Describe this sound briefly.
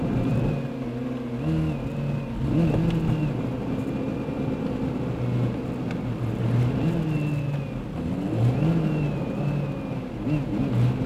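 Car engines running, with the revs repeatedly rising and falling, heard from inside a car's cabin.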